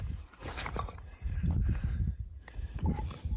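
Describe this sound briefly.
Wind buffeting the microphone in uneven low gusts, with footsteps scuffing on sandstone and loose rock and a few sharper knocks.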